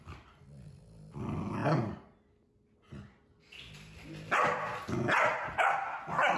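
Dog barking during a face-off between a French bulldog and a puppy: one bark about one and a half seconds in, then a run of about five sharp, loud barks over the last three seconds.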